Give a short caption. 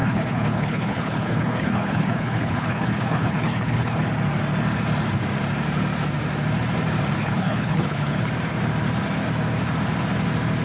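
Sonalika DI-50 RX tractor's diesel engine running steadily at low speed, heard close up from the driver's seat as the tractor moves along.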